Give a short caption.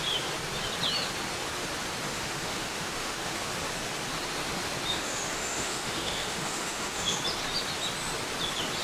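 Waterfall falling steadily into a rock pool, an even rushing hiss, with small birds chirping in short bursts over it several times.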